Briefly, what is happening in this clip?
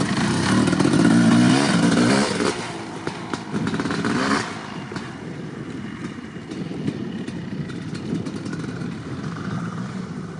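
1990 Kawasaki KX500's single-cylinder two-stroke engine with an FMF Gnarly expansion-chamber pipe, revving hard in repeated surges as the dirt bike is ridden over jumps.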